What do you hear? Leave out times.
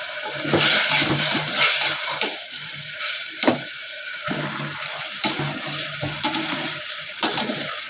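Spoon stirring and scraping in a stainless steel pot of sautéing chicken and sliced sponge gourd (patola), over a steady sizzle.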